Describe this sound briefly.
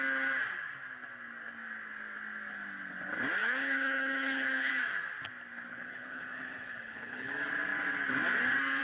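Snowmobile engine running under throttle while carving through powder.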